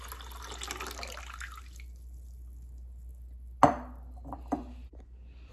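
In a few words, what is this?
pouring water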